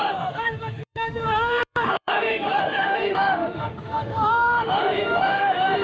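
A crowd of men shouting slogans together, many voices overlapping. The sound cuts out completely for an instant about half a second in and twice more around one and a half seconds in.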